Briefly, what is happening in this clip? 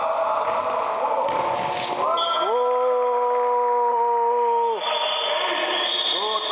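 Voices shouting and calling out in an echoing sports hall, with the thuds of a futsal ball kicked and bouncing on the court floor.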